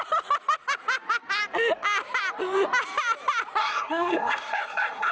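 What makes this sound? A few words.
laughter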